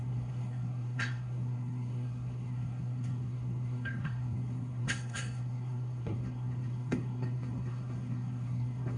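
A few light clinks and taps of small hard objects being handled, the clearest about one and a half seconds in and a pair a little past the middle, over a steady low hum.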